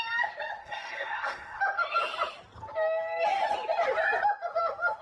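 Several people squealing, laughing and crying out together in high, overlapping voices: a surprised family's delighted reaction on seeing new puppies.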